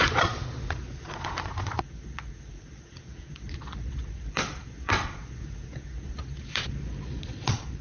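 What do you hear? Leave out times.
A cardboard cosmetics box and a plastic cushion compact being handled.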